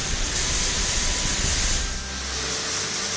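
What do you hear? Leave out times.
Waterfall pouring over rock, a loud steady rush of water.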